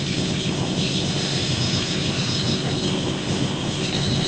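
Outdoor street ambience: a low murmur of distant voices with high, thin chirping trills over it, repeating in quick ticks.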